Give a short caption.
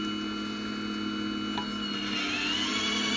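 Radio-controlled Hitachi 870 model excavator's motors whining steadily.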